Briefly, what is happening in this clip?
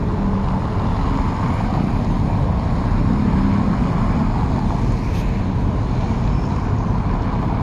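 Busy city street traffic: cars and heavier vehicles passing in a steady rumble.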